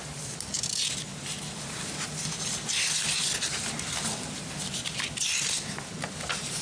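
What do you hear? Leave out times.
Paper sheets being handled, rustling in several short bursts over a faint, steady low room hum.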